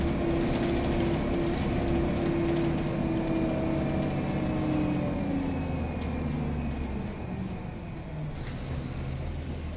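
Transit bus driving, heard from inside the passenger cabin: engine and drivetrain running with a steady whine that slides lower in pitch about halfway through, the overall sound easing slightly near the end.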